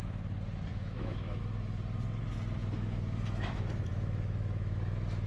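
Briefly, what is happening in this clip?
A vehicle engine idling steadily, with a few short knocks along the way.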